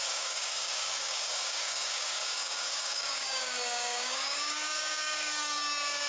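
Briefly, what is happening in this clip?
Handheld electric router spinning up to a loud, steady high whine.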